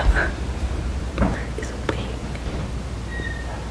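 A woman's breathy, whispered "so" at the start, then a quiet pause with only faint breath and small sounds.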